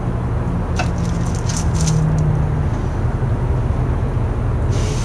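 A few light clicks and taps, then, near the end, a sudden sizzle as a buttered sandwich is laid on a hot cast-iron griddle grate.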